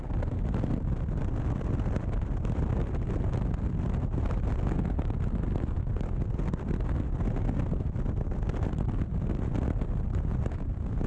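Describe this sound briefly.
Motorcycle cruising at highway speed: a steady, loud rush of wind buffeting the microphone over low engine and road rumble.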